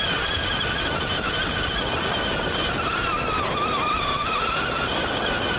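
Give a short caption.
Traxxas Summit RC truck's electric motor and drivetrain whining, the pitch rising and falling with the throttle, over a steady rush of tyres on sand and wind.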